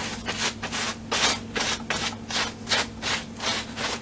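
A brush rubbing back and forth over a painted canvas in quick, even strokes, about three a second.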